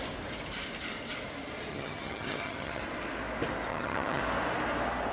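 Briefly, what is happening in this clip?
Electric street trams running past close by on street track, their steel wheels clattering over the rails with a continuous rumble.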